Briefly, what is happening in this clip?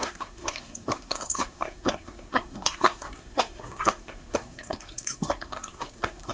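Close-miked eating sounds from raw soy-marinated lobster and salmon-roe rice: wet biting and chewing made of many sharp clicks and crunches.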